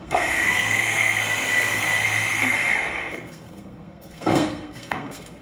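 A small electric motor whirring steadily for about three seconds, then winding down, followed by a knock and a sharp click.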